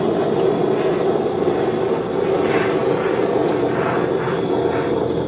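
Handheld gas torch burning with a steady hiss, its flame played over wet layered acrylic paint to bring up the colours and pop the surface bubbles.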